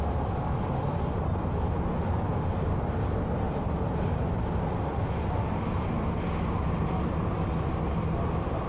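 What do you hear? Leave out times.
Metro-Cammell M-Train electric multiple unit running, heard from inside the passenger car: a steady low rumble with wheel-on-rail noise.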